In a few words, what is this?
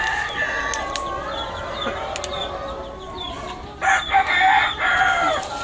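rooster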